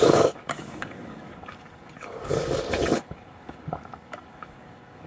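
A person slurping noodles twice: once at the very start and again, a little longer, about two and a half seconds in.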